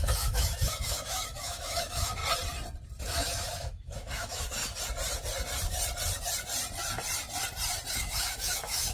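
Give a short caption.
A steel knife blade being sharpened by hand.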